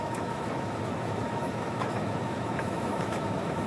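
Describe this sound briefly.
Steady machinery din of a warehouse packing line: conveyor belts and an automatic bag-sealing packing machine running, with a constant hum over the noise. A few short, sharp knocks stand out now and then.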